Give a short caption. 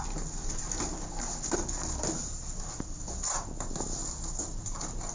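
Scattered small taps, scratches and rustles of kittens' claws and paws on cardboard and denim as they scramble and climb.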